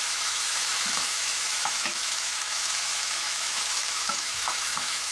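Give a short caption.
Sliced onions sizzling in oil in a nonstick frying pan, just after soy sauce has been added.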